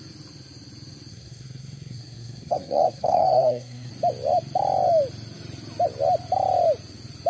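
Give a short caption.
Decoy spotted dove (tekukur) cooing.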